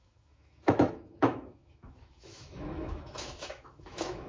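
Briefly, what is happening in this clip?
Kitchenware handling.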